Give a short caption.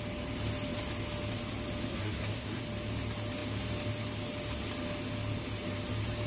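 A powder grinding machine running steadily, a loud even drone with a constant hum and a held whine. Under it, the gritty scraping of a metal sieve being shaken over concrete as fine powder sifts through.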